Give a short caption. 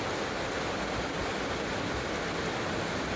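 Heavy rain falling steadily on clay roof tiles and palm foliage, an even hiss that does not let up.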